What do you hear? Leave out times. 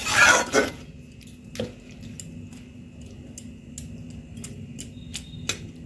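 Metal spatula scraping and knocking against a metal kadai while stirring vegetables in a watery gravy. It comes in several short bursts of clatter.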